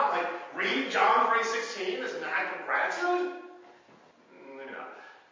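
A man's voice preaching: speech only, trailing off into a quieter pause near the end.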